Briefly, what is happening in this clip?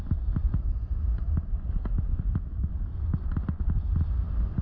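Wind buffeting the microphone of a snowboarder's camera as the snowboard slides down a groomed slope, its base and edges scraping over the snow with frequent sharp clicks and chatter.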